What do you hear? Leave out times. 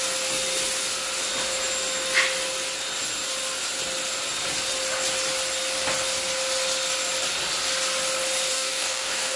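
Silvercrest SHAZ 22.2 C3 cordless stick vacuum running in normal mode over a tiled floor: a steady rushing hiss with a constant motor whine.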